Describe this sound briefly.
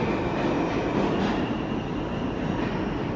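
R160 subway train pulling out of the station and running off into the tunnel: a steady rumble of wheels on rail under high squealing tones that hold.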